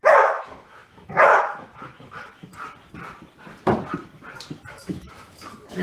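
Golden retriever barking twice, loudly and about a second apart, while playing tug with a toy. Softer, shorter sounds follow, with one sharp knock about four seconds in.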